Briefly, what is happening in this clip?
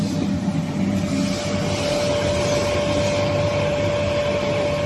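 Toilet-paper log saw cutting machine running at speed.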